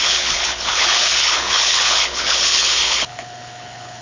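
Shop towel rubbing Danish oil into a walnut board in repeated wiping strokes. It stops abruptly shortly before the end, leaving only a faint hum.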